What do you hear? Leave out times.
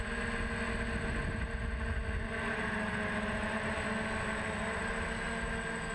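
DJI F550 hexacopter's six electric motors and propellers whirring in flight, heard from a camera mounted on its frame. The pitch holds steady.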